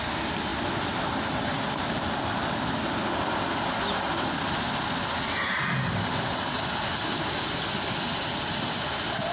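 Steady outdoor background noise with a few faint hoofbeats from a Tennessee walking horse under saddle. A short, louder sound about five and a half seconds in.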